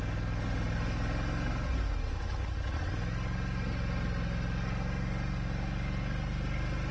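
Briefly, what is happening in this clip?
Polaris Scrambler 1000 quad's twin-cylinder engine running under throttle as it drives through deep water, with water splashing off the front. The engine pitch rises and falls with the throttle.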